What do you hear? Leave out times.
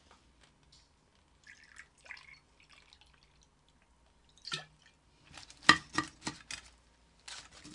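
Brandy poured from a bottle into a glass shot glass, a faint liquid trickle, with sharp clicks of glass and bottle set down on the table.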